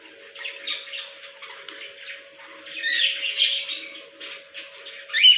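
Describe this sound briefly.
Rainbow lorikeets squawking.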